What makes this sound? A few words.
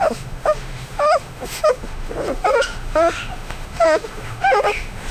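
puppy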